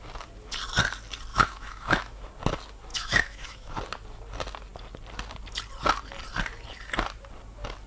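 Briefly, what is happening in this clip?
Thin-walled hollow ice being bitten and chewed close to the microphone: a dense, irregular run of sharp crunches and cracks.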